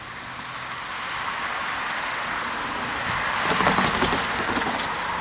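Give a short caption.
Approaching freight train hauled by diesel locomotives.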